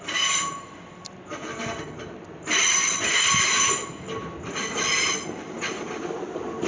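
Regional electric multiple unit rolling along the tracks with its wheels squealing in five high, ringing bursts, the longest and loudest about halfway through, over the low rumble of the moving train.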